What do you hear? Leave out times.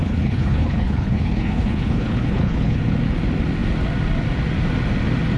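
Dual-sport motorcycle engine running steadily while riding along a gravel road, with road and wind noise.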